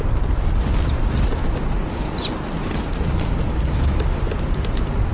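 House sparrows chirping: a handful of short, high, downward chirps, most of them in the first half, over a low rumble of wind on the microphone.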